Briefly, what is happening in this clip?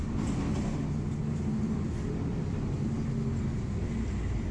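The MWM 6.12 TCE six-cylinder turbodiesel of a VW 17.230 EOD bus running steadily under way, heard from inside the passenger cabin as a constant low drone.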